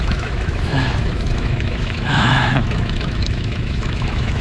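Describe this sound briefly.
Steady wind noise on the microphone over lapping water.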